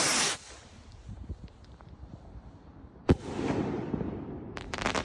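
A Master Ballistic Color Rocket firework launching with a short, loud whoosh lasting under a second. About three seconds later there is a sharp bang as it bursts overhead, with a rumbling echo, and near the end a quick run of crackling pops.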